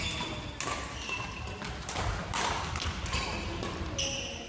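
Badminton rally: a few sharp racket hits on the shuttlecock about a second apart, with short squeaks of court shoes on the wooden gym floor between them.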